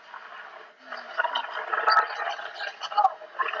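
Basketball TV broadcast audio: arena crowd noise with a commentator's voice, quiet for the first second, then growing much louder.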